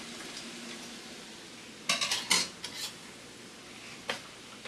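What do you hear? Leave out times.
Food sizzling in a frying pan, with occasional clicks and scrapes of a metal utensil against the pan.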